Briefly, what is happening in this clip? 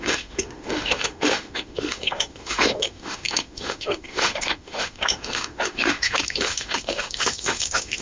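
Close-miked chewing of thick jajangmyeon (black bean noodles): a long run of quick, wet mouth clicks.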